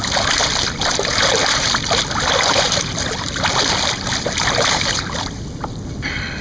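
Water splashing and dripping, with irregular knocks and rustles from a landing net being handled while a freshly caught coho salmon hangs in it beside a kayak. The busy handling noise dies down about five and a half seconds in.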